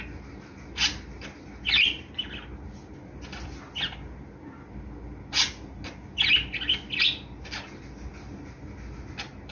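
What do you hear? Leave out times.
Pet budgerigars (parakeets) chirping.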